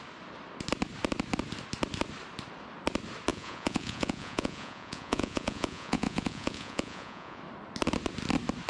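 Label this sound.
fireworks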